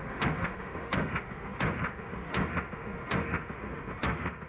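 Pistol shots fired at a steady pace, six sharp cracks about one every three-quarters of a second, each followed by a short echo.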